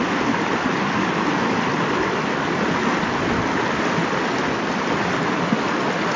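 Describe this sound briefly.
Steady rush of river water flowing over a riffle.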